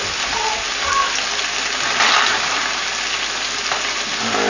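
Chopped vegetables and flaked saltfish sizzling steadily as they fry in hot oil in a non-stick frying pan, briefly louder about two seconds in.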